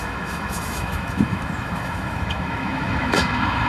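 A single sharp click, about three seconds in, with a softer click about one and a half seconds in, over faint outdoor background.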